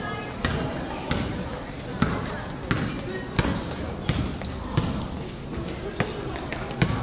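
A basketball dribbled on a gym floor, about nine bounces in a fairly even rhythm of roughly one every two-thirds of a second, over a steady background of voices.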